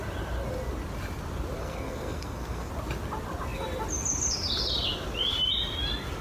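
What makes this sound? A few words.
songbird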